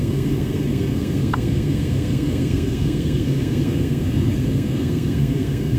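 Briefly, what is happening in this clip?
Steady low jet engine and airflow noise inside the passenger cabin of an Airbus A320-family airliner in flight.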